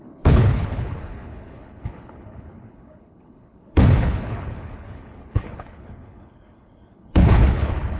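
Daytime fireworks shells bursting in the sky: three loud bangs about three and a half seconds apart, each trailing off in a long echo, with two fainter bangs between them.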